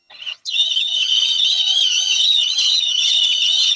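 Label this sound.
farm animals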